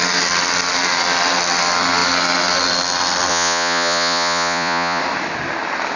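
A motor engine running steadily as a drone over a hiss, which stops about five and a half seconds in.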